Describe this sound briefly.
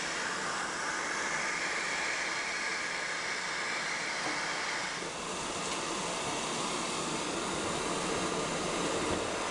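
Propane torches burning into a small gold-melting furnace with a loud, steady rushing hiss as the crucible of ore and flux is heated.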